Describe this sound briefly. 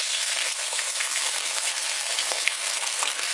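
Pieces of masala-marinated chicken deep-frying in well-heated oil, a steady, dense sizzle and crackle.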